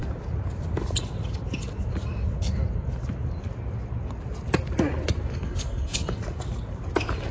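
Tennis ball struck by rackets in a doubles rally: a sharp pop of the serve at the start with a short "ah" grunt, then more racket hits about four and a half seconds in and near the end. A steady low rumble runs underneath.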